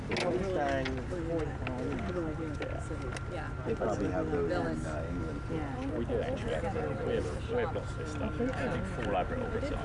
Les Andelys, France - Tourist going out
Recording of the american tourist of the Viking Kadlin boat, berthed like on the aerial view. They prepair a walk to the Château Gaillard, a famous old castle in Les Andelys (the name of this city is said Layz'Andlee). On the aerial view, I think the boat berthed is the Seine Princess, because of its colours.